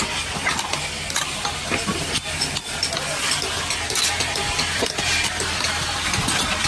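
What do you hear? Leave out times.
Scattered metal clinks and knocks of scrap electric motors being handled and struck in a pile, over a steady low mechanical hum.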